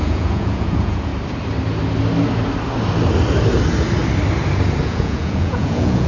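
Sports cars driving past one after another at low speed, engines running with a low rumble that swells as each goes by, loudest about three and a half seconds in. The cars are a Mercedes SL roadster, then a Porsche 911 Targa, then a Mini.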